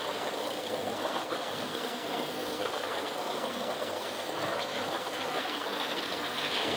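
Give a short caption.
Small single-cylinder Harbor Freight Predator engine running a homemade track sled under load, with a metal-on-metal creaking vibration from the lawnmower hood rubbing on its metal mounting pin.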